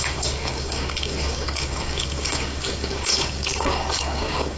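Close-miked chewing of a mouthful of waffle fries: scattered soft mouth clicks and smacks, the loudest one a little over three seconds in.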